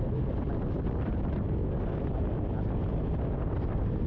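Loud, steady wind noise on the microphone of a moving motorcycle, a low rumble with no breaks.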